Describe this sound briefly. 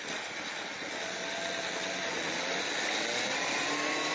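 Diesel farm tractor engines running.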